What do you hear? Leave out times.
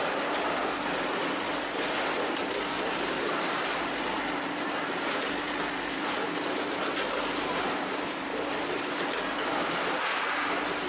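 A multihead combination weigher running with shrimp, giving a steady hum and rushing noise. Now and then there is a clack or rattle as the weigh-bucket gates swing open and drop shrimp into the stainless discharge chutes.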